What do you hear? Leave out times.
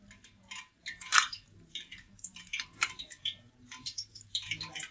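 Crackling and clicking as a raw blue crab is handled and pulled apart by hands in plastic disposable gloves: the gloves crinkle and the shell cracks.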